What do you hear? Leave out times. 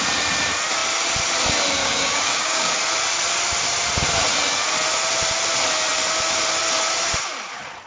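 Corded Makita electric chainsaw starting up and running steadily as it cuts a bird's-mouth notch into a wooden beam, its motor pitch wavering slightly as the chain works through the wood.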